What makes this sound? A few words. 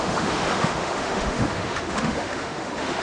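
ocean waves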